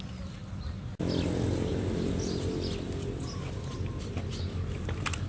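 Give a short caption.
Outdoor background sound.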